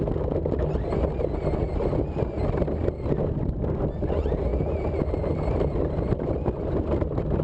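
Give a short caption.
Traxxas Slash RC short-course truck driving over grass, heard from a camera on the truck itself: a steady, loud, rough rumble of motor, gears and tyres.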